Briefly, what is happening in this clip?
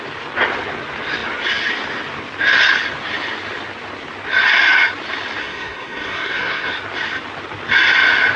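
A man's short, sharp breaths or gasps.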